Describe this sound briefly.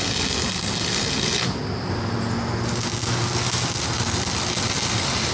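Arc welding on steel: the stick welder's arc crackling and sizzling as beads are laid.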